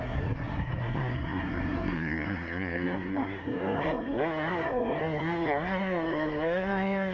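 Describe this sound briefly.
2015 KTM 125 two-stroke single-cylinder motocross engine revving hard, its pitch climbing and dropping over and over as the rider opens and shuts the throttle and shifts gears around the track. Heard from the rider's helmet.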